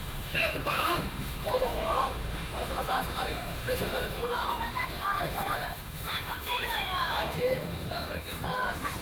Seafood selling
Binaural recordings
Sony PCM D100+ Soundman OKM II